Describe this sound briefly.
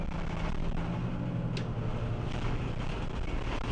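Mercedes-Benz Citaro C2 city bus idling at a standstill with a steady engine hum.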